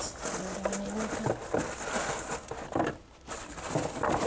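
Tissue paper rustling and a cardboard shoe box being handled, with scattered clicks and knocks, the sharpest about three seconds in.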